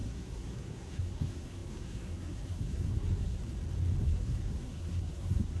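Low, steady rumble of a car driving on a wet road, heard from inside the cabin, with soft thumps about every second and a half.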